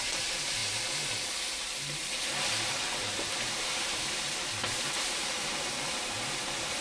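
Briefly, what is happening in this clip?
Fish frying in hot oil in a pan over an open wood fire: a steady sizzle, with a few sharp pops.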